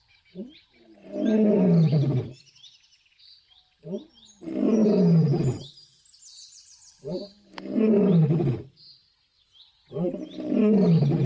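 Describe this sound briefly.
Male lion roaring in a full bout.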